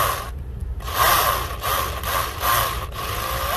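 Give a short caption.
Matrix cordless drill-driver driving a screw through a metal doorbell bracket into wood, in two long runs with a short pause between.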